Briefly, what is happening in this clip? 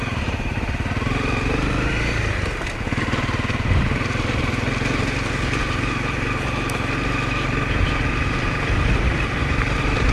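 Honda CRF250L's single-cylinder four-stroke engine running as the bike is ridden over gravel and dirt.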